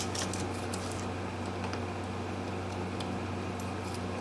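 A small smoke-extraction fan running with a steady hum, under light clicks and scrapes of a soldering pen working a pickup lead wire loose from a pot lug. The clicks come in a quick cluster at the start, then a few single ticks later.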